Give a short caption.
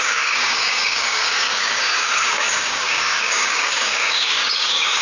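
Birds chirping and calling in short, sweeping phrases over a steady outdoor hiss of background ambience.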